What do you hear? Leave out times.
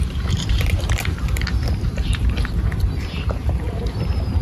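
Stray cats and kittens crunching dry kibble from plates: a dense, uneven run of small crisp crunches and clicks.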